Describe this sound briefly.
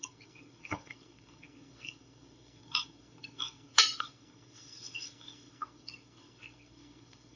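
Close-miked chewing of a mouthful of fried rice, with scattered small clicks and clinks from a fork against the food tray.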